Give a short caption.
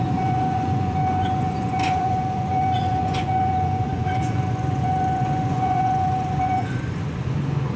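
Railway level-crossing warning alarm sounding a steady high tone.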